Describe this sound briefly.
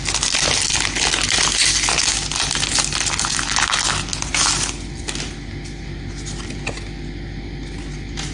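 Foil Pokémon trading-card booster pack crinkling and crackling as it is torn open and pulled apart.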